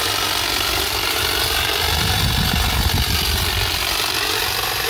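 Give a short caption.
Saker cordless hedge trimmer's battery motor and reciprocating blades running steadily while cutting through a leafy bush, the pitch wavering a little as the blades meet the branches.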